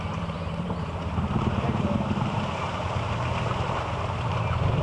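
4-wheeler (ATV) engine running under load as it drives through deep water, with water splashing around it. It grows gradually louder as it comes closer.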